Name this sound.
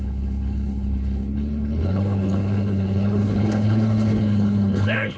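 jeep engine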